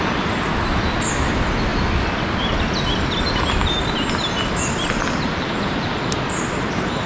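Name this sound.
birds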